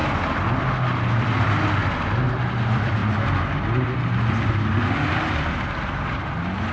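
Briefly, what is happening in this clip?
BMW 1 Series hatchback being drifted.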